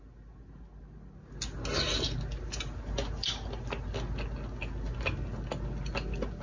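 A brief rustle, then a run of light, irregular clicks and taps, with one sharper click about three seconds in.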